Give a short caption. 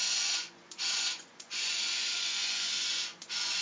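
Small gear motor and metal gear train of a modified Tomy Dingbot toy robot running in short bursts as remote buttons are pressed, with the ratchet pawl clicking.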